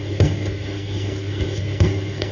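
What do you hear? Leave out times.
Bread dough being kneaded by hand on a work surface.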